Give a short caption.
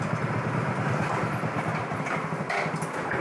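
Motorcycle engines running at low revs as the bikes roll slowly in to park, the drone swelling a few times.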